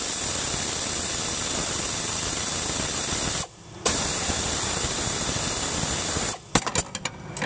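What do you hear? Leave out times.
Pneumatic air tool on a long extension and 12 mm socket, hissing in three long runs that start and stop sharply as it spins out the bolts of a Hyundai 2.7L V6's timing-belt tensioner.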